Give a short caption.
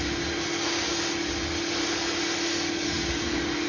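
Hot water extraction carpet-cleaning machine running, its vacuum giving a steady hum while the floor wand is worked across wet carpet in repeated strokes.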